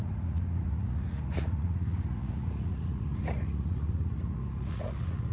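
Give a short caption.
Steady low hum of an idling car engine, with a few faint light clicks scattered through it.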